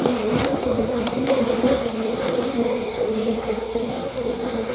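A colony of Asian honey bees (Apis cerana) buzzing in a steady, low hum around their combs, their nest in a hollow tree trunk broken open.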